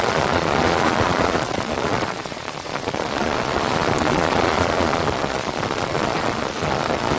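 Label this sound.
rain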